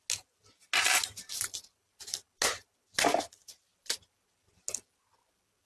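Scattered short clicks, knocks and wet squishes of a small spoon digging marrow out of a braised beef bone and gloved fingers handling it, with two sharper clacks a little under halfway through.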